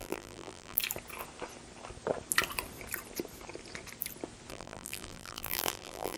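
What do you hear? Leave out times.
Close-up chewing and biting of crisp fried chicken tenders: irregular small crunches and wet mouth clicks throughout.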